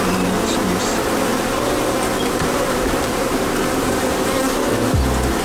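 Honey bees buzzing in a steady hum over an open hive box, with a few low bumps near the end.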